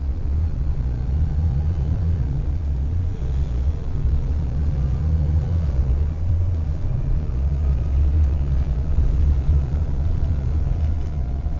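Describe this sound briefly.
Volvo B7TL double-decker bus's diesel engine running under way, heard from inside the bus: a deep, pulsing rumble with faint whines that rise and fall in pitch.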